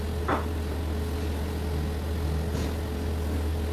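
Steady low background hum with one sharp tap about half a second in.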